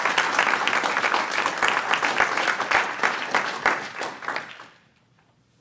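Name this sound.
applause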